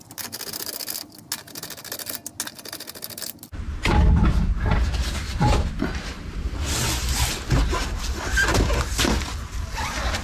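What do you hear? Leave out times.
Car wheel being taken off: faint handling of the lug nuts by hand.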